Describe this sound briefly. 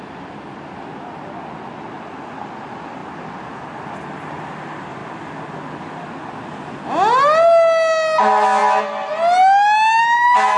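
A fire engine's low rumble.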